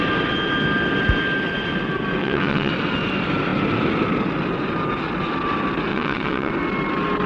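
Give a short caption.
Aircraft engine running, with several high whining tones that slide slowly down in pitch over a steady rumble.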